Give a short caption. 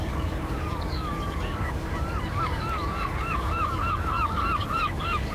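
Wadden Sea mudflat soundscape: geese honking and other birds calling over a low steady background.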